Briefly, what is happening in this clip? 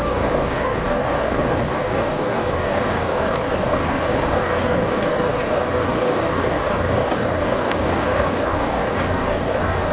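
Piper PA-28-161's four-cylinder Lycoming engine running steadily, heard from inside the cockpit during the landing roll.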